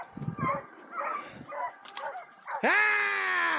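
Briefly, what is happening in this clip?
Hunting dogs baying on the trail of a wild boar.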